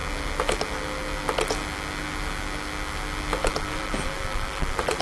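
Steady electrical mains hum with a handful of short computer mouse clicks, some in quick pairs.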